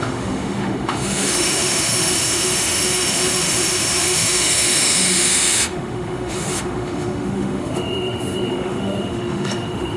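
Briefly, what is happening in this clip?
HYTORC battery-powered torque wrench running up the nuts on a bolted pipe flange, on the first tightening pass at about 210 foot-pounds. There are three runs of motor whine.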